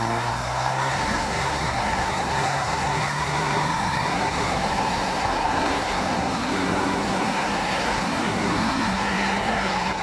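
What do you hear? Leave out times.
Swissauto 250 two-stroke engine of a KZ shifter kart at racing speed, recorded onboard.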